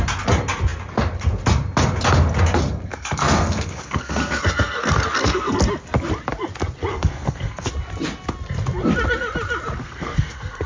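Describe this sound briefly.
A 27-year-old horse whinnying excitedly several times, the calls coming in separate bouts.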